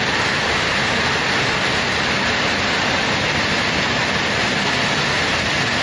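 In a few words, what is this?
rain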